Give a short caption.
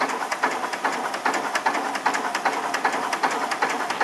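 Steam crane's engine running with a quick, even chuff as it hoists a heavy load on its chains. It starts suddenly and keeps a steady beat.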